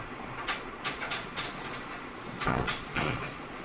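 A wardrobe door being handled and shut: a few faint clicks, then two sharp knocks about half a second apart, the second the louder.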